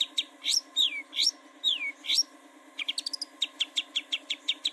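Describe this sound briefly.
Long-tailed shrike singing.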